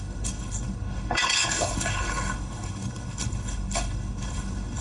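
A spoon clinking and scraping against a mixing bowl while stirring a minced kebab mixture, with scattered taps and one sharp clink about a second in.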